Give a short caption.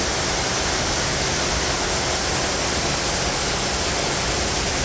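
Waterfall pouring into its plunge pool.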